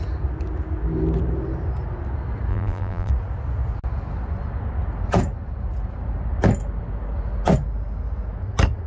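Hammer striking a metal eyelet-setting punch four times, about a second apart, clinching brass eyelets into the holes of wooden beehive frame end bars.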